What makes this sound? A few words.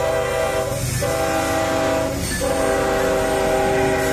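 train horn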